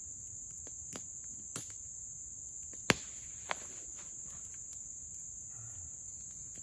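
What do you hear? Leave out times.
Steady, high-pitched chorus of insects in the woods, with sharp cracks and pops from a burning wood campfire at irregular intervals.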